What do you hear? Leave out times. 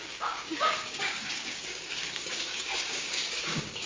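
Small dogs, a Maltese and a Shih Tzu, running on a hardwood floor: a quick, dense patter of claws clicking and scrabbling.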